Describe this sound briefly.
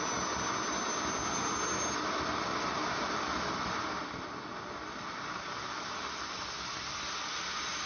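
KingTech K45 model jet turbine running on a test fire.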